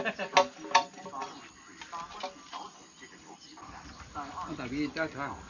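People talking indistinctly, with a couple of sharp knocks about half a second in.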